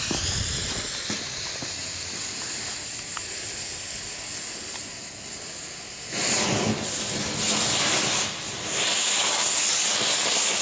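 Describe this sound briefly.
A homemade firework spinner made of linked fountains burning.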